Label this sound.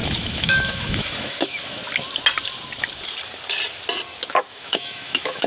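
deep frying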